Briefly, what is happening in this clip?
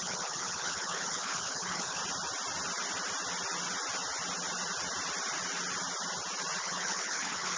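Piper Comanche PA24-180's four-cylinder Lycoming engine and propeller droning steadily at takeoff power through the takeoff run and climb-out, with a steady hiss of rushing air.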